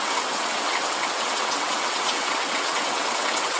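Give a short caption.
Heavy rain falling steadily: an even hiss with fine, scattered patter of drops, unchanging throughout.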